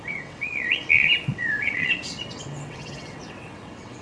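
A songbird sings one short phrase of quick looping notes, rising and falling, lasting about two seconds, against faint steady outdoor background noise.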